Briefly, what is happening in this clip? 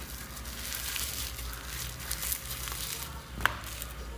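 Hands squeezing, stretching and pulling apart a lump of fluffy green slime, giving faint crinkly crackling and soft squishing.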